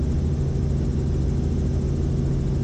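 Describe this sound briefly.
Helicopter in flight heard from inside the cabin: a steady engine and rotor drone with a strong low hum that holds level throughout.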